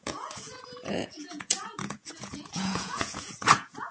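Indistinct talking, mixed with rustling and light clicks as a woven straw pouch is handled.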